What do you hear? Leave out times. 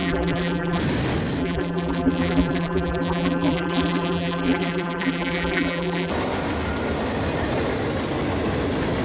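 Mixed freight train's cars rolling past close by: a loud, steady rumble and clatter of steel wheels on the rails.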